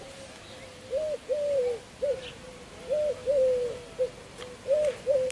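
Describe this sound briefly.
A dove cooing.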